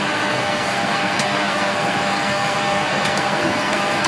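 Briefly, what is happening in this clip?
Steady hum of a laminar flow cabinet's blower fan, with a few faint light clicks of a metal spatula against a glass bottle.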